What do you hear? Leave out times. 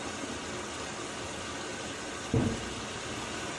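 Steady hum and whir of laundromat washing machines and dryers running.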